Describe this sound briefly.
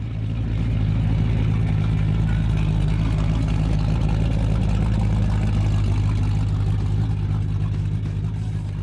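A muscle car's engine running at a steady idle, loud and close, with an even low pitch and no revving.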